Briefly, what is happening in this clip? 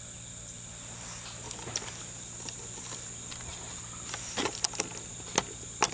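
Rural ambience: a steady high-pitched insect chorus over a low steady hum.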